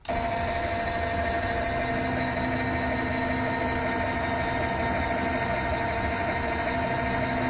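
Mini lathe running with its chuck spinning: a steady mechanical whine made of several fixed tones. It starts abruptly about half a second in.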